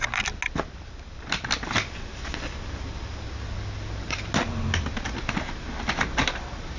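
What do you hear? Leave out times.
Irregular sharp plastic clicks and taps from hands handling a 3.5-inch floppy disk around a laptop, in small clusters with short pauses between them.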